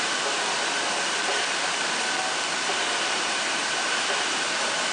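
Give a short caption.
Steady mechanical drone of workshop machinery.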